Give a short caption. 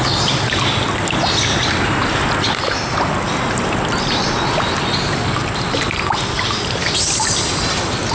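Water trickling and dripping as a gill net is worked along its float line from a small wooden boat.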